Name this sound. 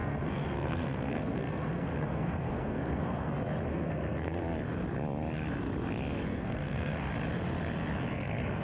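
dirt bike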